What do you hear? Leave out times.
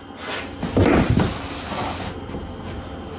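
Table saw running steadily with a whine, cutting an interlocking foam floor mat to width.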